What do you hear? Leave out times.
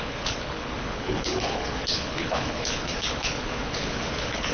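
Thin plastic wrapper of a mini KitKat crinkling and tearing as it is picked open by hand, in a dozen or so short, scattered crackles.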